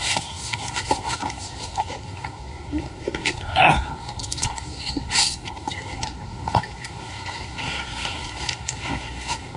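Watercolour painting materials being handled: soft rubbing and scattered light clicks, with a short falling sound about three and a half seconds in and a sharp click about six and a half seconds in.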